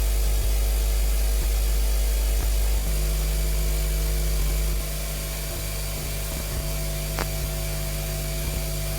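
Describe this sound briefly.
Steady electrical mains hum with a faint buzz and hiss on an audio feed carrying no program. The low hum steps louder and softer several times, and there are a few faint clicks.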